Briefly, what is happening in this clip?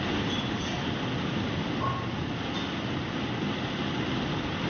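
Steady hiss of heavy rain falling.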